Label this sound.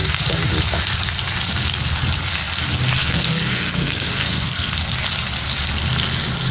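frying meat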